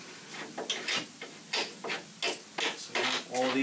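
A string of irregular sharp clicks and knocks as the large rubberized knobs clamping a Dobsonian telescope's truss ring to the mirror box are handled and worked loose.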